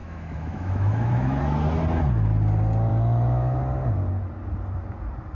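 BMW M4 Convertible's 3.0-litre twin-turbo inline-six accelerating away, its pitch rising and then dropping suddenly at a gear change about two seconds in. It holds a steady note for a couple of seconds, then fades as the car pulls into the distance.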